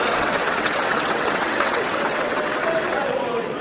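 Crowd noise in a parliamentary chamber: many voices talking and calling out over one another, with scattered clapping, as members heckle a speaker at the rostrum.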